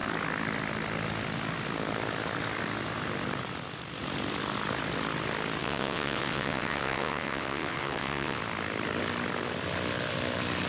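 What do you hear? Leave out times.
Piston engines and propellers of several light aircraft running at taxi power, a steady drone of many engine tones.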